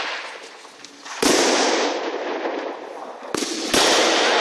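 Escrima sticks striking hard during sparring: two loud sharp cracks about two and a half seconds apart, each ringing on in the hall's echo, with a lighter click just before the second.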